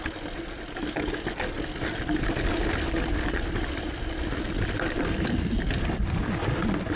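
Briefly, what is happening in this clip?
Scott Genius mountain bike rolling fast down a dirt singletrack: tyres on dirt over a steady low rumble, with the chain and frame rattling and short sharp knocks over bumps and roots.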